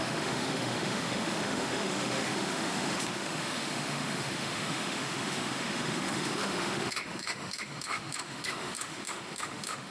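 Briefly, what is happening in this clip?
Quail sizzling as they deep-fry in butter and oil in an aluminium wok, over a steady hiss of street traffic.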